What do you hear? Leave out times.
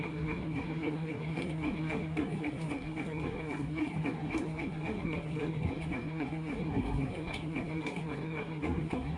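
A steady machine hum, a low drone with a higher whine over it, never changing, with a few faint soft clicks and smacks of hand-eating rice and curry from a steel plate.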